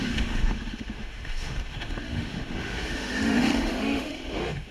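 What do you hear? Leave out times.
Dirt bike engine revving up and down under load on a rough trail.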